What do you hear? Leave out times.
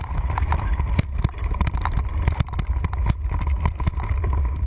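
Mountain bike riding fast down a dirt singletrack, heard from a handlebar-mounted camera: a steady low rumble of trail vibration and wind with many sharp clicks and rattles from the bike over the rough ground.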